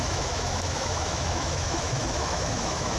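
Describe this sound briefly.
A small rocky creek running, a steady rush of shallow water over stones.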